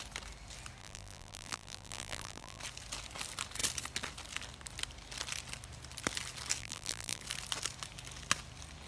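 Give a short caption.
Plastic snack-cake wrappers crinkling and tearing as macaques grab and handle them, in irregular crackles.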